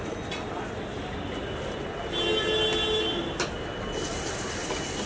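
Steady street traffic noise, with a vehicle horn sounding one held note for about a second midway. A high hiss follows near the end.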